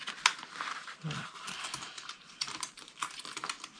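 Clear plastic zip pouches of a budget binder being handled: crinkling plastic and a run of small, irregular clicks.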